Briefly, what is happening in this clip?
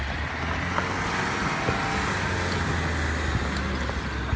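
Suzuki Grand Vitara diesel engine running under load at low speed as the SUV crawls over a steep, rocky dirt track.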